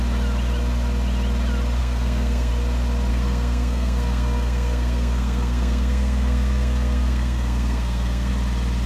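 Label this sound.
truck engine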